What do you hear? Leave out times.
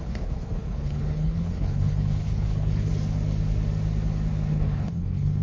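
Car engine and road noise heard from inside the cabin while driving: a steady low drone that drops and rises in pitch a few times as the car slows and speeds up.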